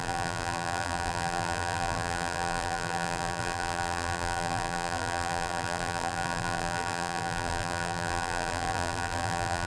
poznan, windy hill district, apartment - radiator
water flowing in the pipe feeding the radiator. two superlux cardioid mics pushed against the pipe.
Poznań, Poland, 4 February 2012